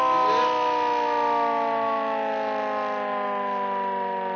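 Ship's electric motor siren sounding one continuous wail whose pitch slowly falls, a little quieter near the end.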